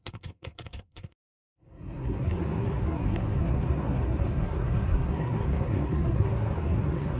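A quick run of typewriter keystroke clicks for about a second and a half, then a short silence. After that, a steady diesel engine rumble with a faint steady hum, from the Tadano GR1000N-1 rough-terrain crane running.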